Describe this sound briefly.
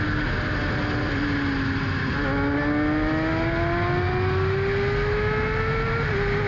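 2012 Kawasaki ZX-6R inline-four engine running through an M4 Tech 1 exhaust while riding.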